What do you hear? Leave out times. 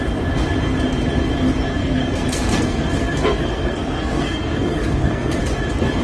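Coaches of an arriving passenger train rolling past the platform: a steady rumble of wheels on rail with faint wheel clicks.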